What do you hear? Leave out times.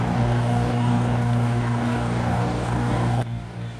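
Yamaha outboard motor running steadily at speed, with the rush of spray from the boat's wake.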